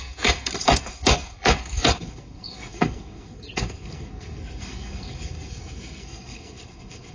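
Hammer blows on stone in a quick, even run of about seven strikes over two seconds, then two more single knocks and faint handling noise.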